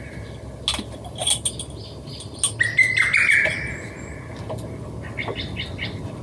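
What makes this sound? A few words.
cuckoo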